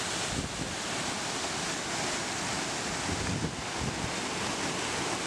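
Waterfall cascading over rock ledges: a steady rush of water, with wind buffeting the microphone in uneven low rumbles.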